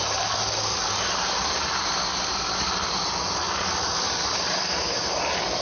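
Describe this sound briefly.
A G-scale Aristo-Craft Mikado 2-8-2 model locomotive running on garden-railway track during its break-in run: its electric drive and wheels on the rails give a steady running noise with small irregular clicks.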